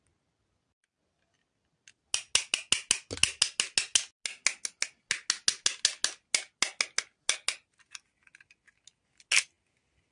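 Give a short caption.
Plastic dolls and doll clothes being handled.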